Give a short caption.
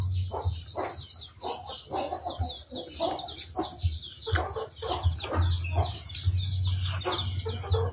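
Birds chirping rapidly and continuously, with chickens clucking, in the countryside.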